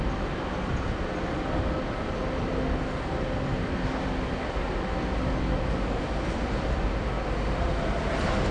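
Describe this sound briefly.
City street ambience: steady traffic noise with low rumble, and voices of people in the street in the background.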